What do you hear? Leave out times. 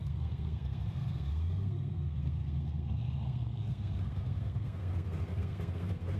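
Classic cars' engines rumbling at low revs as they roll past, a deep steady engine note that steps up and down in pitch a few times.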